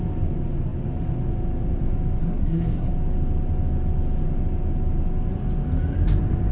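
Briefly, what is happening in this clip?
Inside a Scania Citywide LFA articulated CNG bus under way: steady low engine and road rumble with a constant whine.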